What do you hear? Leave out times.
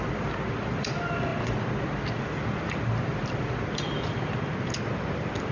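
Eating by hand from a plate of khichuri: scattered light, sharp clicks and ticks from fingers working the rice on the plate and from chewing.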